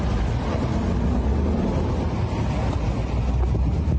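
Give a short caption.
Outboard-powered speedboat running under way, a steady engine and water noise, with wind buffeting the microphone.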